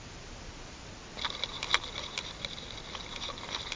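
Underwater camera audio: a steady hiss, and from about one and a half seconds in, irregular sharp ticks and clicks with a short metallic ring to them.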